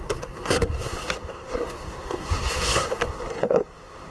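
Cardboard packaging handled by hand: a paperboard inner tray slid out of its box, with scattered taps and clicks, a scraping rustle about two and a half seconds in, and two sharp clicks near the end.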